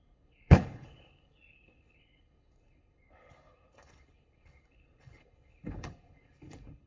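A single sharp thunk about half a second in, with birds chirping briefly after it. Near the end, heavy footfalls as a man steps up onto a pop-up camper's metal entry step.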